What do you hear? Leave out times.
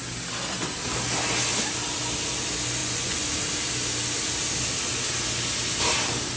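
Industrial plastics-forming machinery running.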